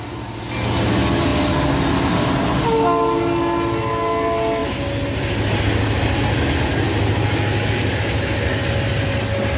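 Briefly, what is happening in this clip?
Locomotive air horn sounding two chord blasts over a passing train.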